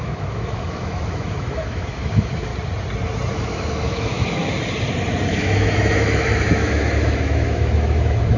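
A road vehicle passing, its low rumble growing louder over several seconds, with a couple of knocks near the end.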